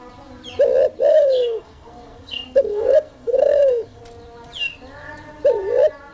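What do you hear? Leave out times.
Spotted dove of the Kelantan (klantan) strain, in breeding condition, cooing over and over.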